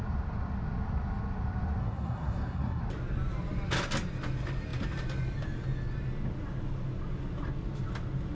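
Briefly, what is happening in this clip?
Inside a Tohoku Shinkansen car pulling away and gathering speed: a steady low running rumble, with the traction motors' whine slowly rising in pitch.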